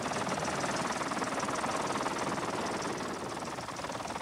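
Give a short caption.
Steady engine and rotor noise of a helicopter, running at a constant level throughout.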